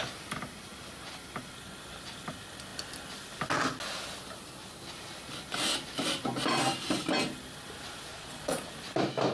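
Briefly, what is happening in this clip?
Scattered metallic clinks, knocks and rattles of tools and small steel parts being handled while the axle-box keeper plates are taken off a miniature steam locomotive frame.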